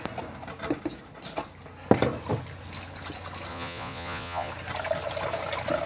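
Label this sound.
water tap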